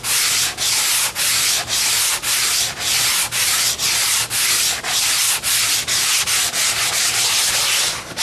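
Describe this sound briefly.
Hand sanding with a sanding sponge over a spackle-filled foam model-aircraft wing: fast, even back-and-forth scratching strokes.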